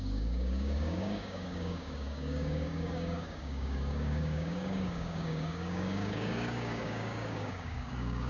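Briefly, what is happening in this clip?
Off-road 4x4's engine revving up and dropping back again and again under load.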